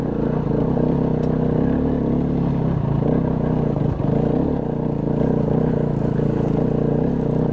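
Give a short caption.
Dirt bike engine running under load at steady low revs while climbing a steep rocky hill.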